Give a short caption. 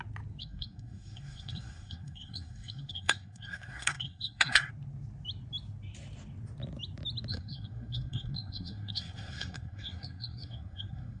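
Baby chicks peeping over and over, short high peeps, with a few sharp clicks and taps.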